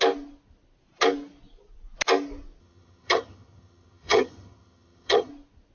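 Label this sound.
countdown timer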